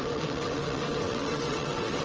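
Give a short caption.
Spindle shaper with a power feeder running steadily, a constant hum with the cutter grooving oak flooring boards as they are fed through.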